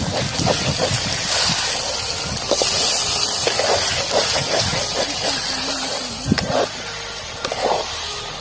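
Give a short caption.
Chicken curry sizzling and bubbling in an aluminium pot over a wood fire, a steady hiss. A metal ladle stirs it, scraping and clinking against the pot.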